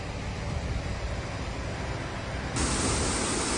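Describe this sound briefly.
Fast-flowing floodwater rushing: a steady, dense noise whose tone changes abruptly a few times.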